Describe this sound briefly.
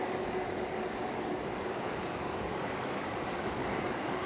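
An EF81 electric locomotive hauls an E257-series train set past.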